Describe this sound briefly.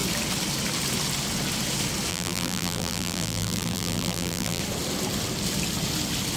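Fountain water running and trickling steadily into its pool.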